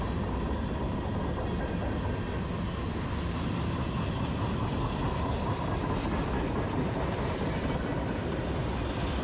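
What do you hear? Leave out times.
Freight cars of a CSX manifest train (tank cars, boxcars and covered hoppers) rolling past: a steady rumble of steel wheels on rails with clickety-clack from the trucks.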